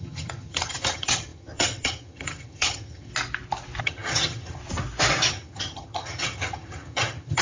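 Irregular light clicks and taps, about a dozen, with faint rustling between them.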